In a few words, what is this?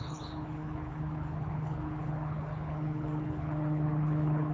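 hum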